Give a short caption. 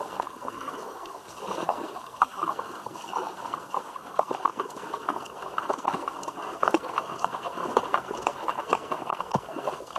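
Kayak paddling: water splashing and trickling around the paddle blades and hull, with many small drips and clicks.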